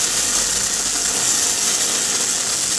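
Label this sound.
welder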